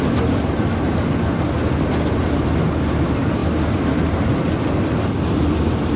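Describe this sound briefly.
Combine harvester at work in a rice crop: its engine and threshing machinery run with a steady, loud drone while the header reel turns and cuts.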